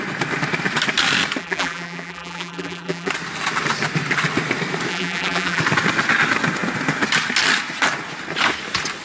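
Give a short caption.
Skateboard wheels rolling on concrete, broken by many sharp clacks of the board popping, hitting and landing on the ground and ledges, with a few brief breaks between them.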